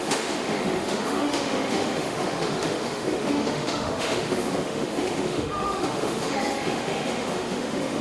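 Steady, loud echoing din of an underground pedestrian passage, with irregular footstep clicks on the tiled floor.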